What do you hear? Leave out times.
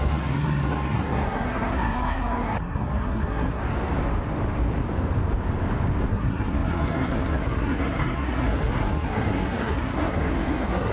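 Lorries, vans and cars driving round a roundabout, engines running and tyres on the road surface.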